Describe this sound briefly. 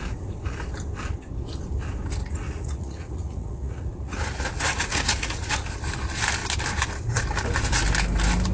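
Close-up eating sounds of crispy fried chicken: crunching, chewing and wet mouth clicks, with light plastic crinkling from the sauce cup.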